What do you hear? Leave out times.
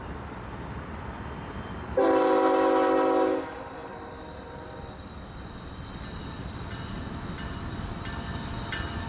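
Air horn of an approaching BNSF diesel freight train sounding three blasts.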